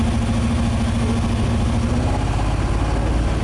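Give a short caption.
1990 Chevrolet Corvette's V8 running under way, heard from inside the cabin.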